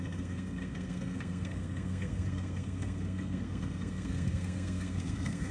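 Rice combine harvester's engine running with a steady low hum while it harvests the paddy.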